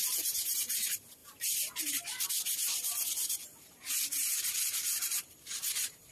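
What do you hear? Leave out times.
Hand sanding of a driftwood table base.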